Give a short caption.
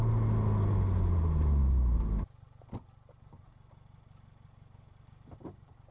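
Turbocharged 2.0-litre flat-four engine and aftermarket cat-back exhaust of a 2015 Subaru WRX.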